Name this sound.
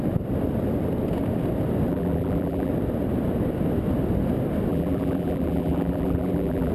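street luge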